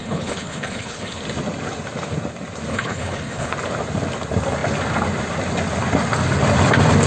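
Hyundai Venue SUV driving slowly through deep mud toward the listener, its engine and tyres churning the mud with scattered clicks and splatters. The sound grows steadily louder as it approaches, loudest near the end.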